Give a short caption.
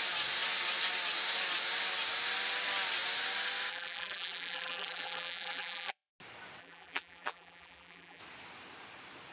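Electric angle grinder with a sanding disc sanding a wooden axe handle: a steady high motor whine whose pitch sinks and wavers as the disc is pressed into the wood.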